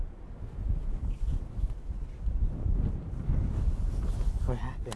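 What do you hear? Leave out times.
Wind buffeting the microphone in gusts as a loud low rumble.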